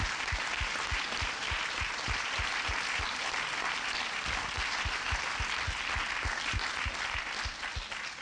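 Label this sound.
audience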